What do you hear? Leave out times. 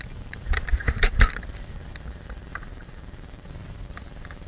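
Handling noise as the rider moves about with the camera: scattered faint clicks.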